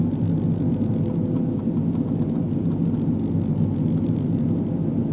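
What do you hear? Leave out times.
Diesel engine of a Manitowoc 2250 crawler crane running steadily, a low, even drone, heard from the operator's seat.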